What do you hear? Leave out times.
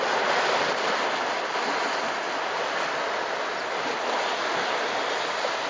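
Small lake waves breaking and washing over a flat rock shoreline.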